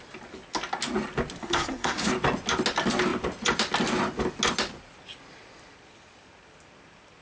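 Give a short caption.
Hand-lever bench shaper taking a near-final cut on a steel plate: the tool scrapes through the metal with a dense run of rapid small clicks as chips break off.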